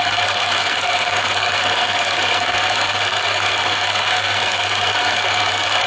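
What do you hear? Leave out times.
Steady whirring of a running Super 8 film mechanism.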